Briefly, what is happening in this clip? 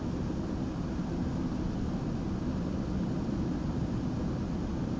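Steady road and engine noise inside a moving car's cabin: a dense, even rumble, heaviest at the low end.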